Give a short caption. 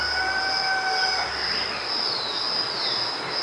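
Outdoor nature ambience.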